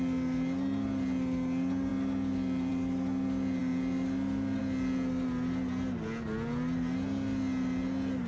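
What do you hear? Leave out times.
Snowmobile engine held at high revs while climbing through deep powder: a loud, steady drone that wavers slightly.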